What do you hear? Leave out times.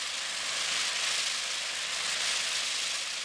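High-pressure water jet from a hydro blasting wand hissing loudly and steadily against pavement while it strips epoxy paint striping. The hiss swells and eases slightly as the wand is moved.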